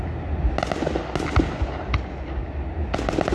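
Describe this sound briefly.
Fireworks display.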